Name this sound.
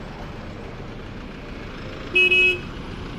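vehicle horn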